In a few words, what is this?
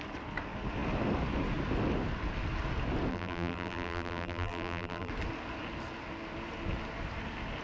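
wind noise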